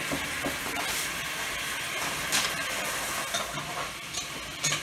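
Steady sizzling hiss of a hot frying pan that has just cooked steak, with a few light clicks like plates or utensils being touched.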